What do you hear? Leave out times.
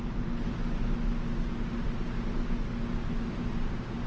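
Steady fan-like mechanical hum with a low drone and a faint steady tone, heard inside a parked car's cabin.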